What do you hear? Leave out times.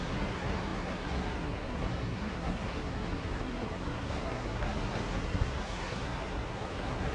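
Ocean surf breaking and washing over the rocks at the foot of the cliff, a steady wash of noise, with wind rumbling on the microphone.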